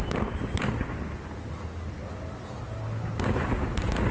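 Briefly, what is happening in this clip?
Aerial firework shells bursting, many sharp bangs in quick clusters over a continuous low rumble.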